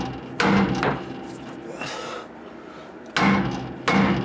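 Mini sledgehammer striking the steel of a car's steering linkage where a tapered joint stud passes through, three sharp metal-on-metal blows, each with a short ring. The blows are meant to jar the joint's taper loose, and it does not yet come free.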